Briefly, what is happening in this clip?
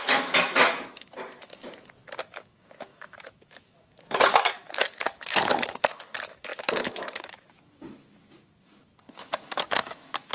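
Plastic toys being handled and moved about on a fabric blanket: irregular bursts of rustling, crinkling and clicking, with one sharp click late on.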